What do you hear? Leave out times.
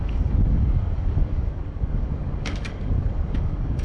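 Wind buffeting the microphone, a steady low rumble.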